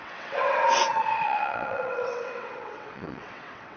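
A dog's long, high whine, starting about half a second in and falling slowly in pitch over about two seconds, with a brief knock about a second in.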